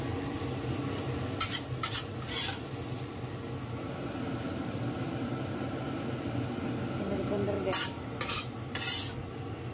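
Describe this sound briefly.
Metal spatula stirring a stir-fry of mackerel tuna, petai beans and chillies in a wok, with a steady soft sizzle of the food frying.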